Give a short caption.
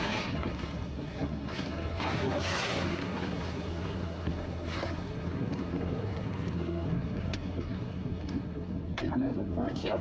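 Small boat's Evinrude outboard motor running slowly, with water slapping and wind on the microphone.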